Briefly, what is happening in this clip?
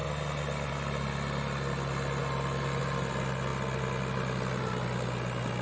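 Fiat 640 tractor's four-cylinder diesel engine labouring as it pulls a heavily loaded trailer.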